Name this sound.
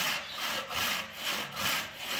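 handsaw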